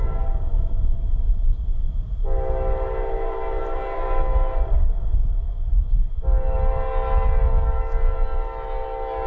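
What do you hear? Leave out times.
CSX diesel freight locomotive's multi-chime air horn sounding three long blasts.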